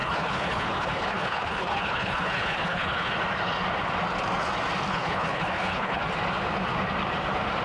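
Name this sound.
steam train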